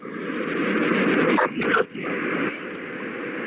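A person's voice coming through a poor video-call connection, faint and garbled, buried in a steady noise, with a couple of sharp clicks a little under two seconds in.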